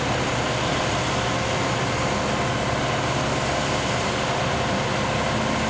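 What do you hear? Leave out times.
Heavy diesel truck engines running steadily under load as a concrete pump truck pumps and a ready-mix truck spins its drum at high speed to mix in extra water, with a steady whine over the loud engine noise.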